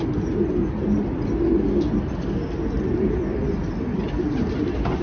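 A flock of domestic pigeons cooing, many overlapping coos forming a continuous low murmur.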